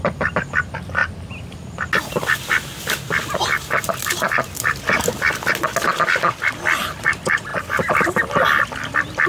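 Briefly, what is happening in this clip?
Domestic ducks quacking, with many short calls in quick succession.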